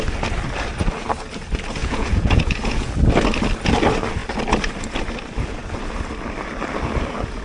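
Mountain bike riding down a snowy trail: wind buffeting the microphone and irregular knocks and rattles from the bike over the bumps, easing off somewhat in the second half.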